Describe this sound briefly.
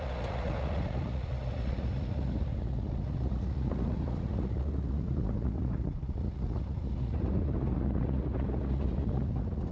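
Vehicle engine and tyres running along a rough dirt track, with uneven bumping and rattling.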